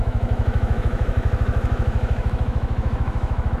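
Bajaj Dominar 400's single-cylinder engine idling with a steady, rapid pulse.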